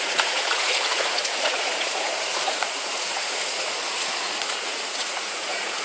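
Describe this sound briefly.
Steady rushing outdoor ambience of breeze and lagoon water.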